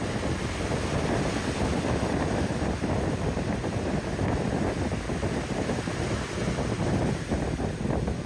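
Strong wind buffeting the microphone over surf breaking and washing on the shore.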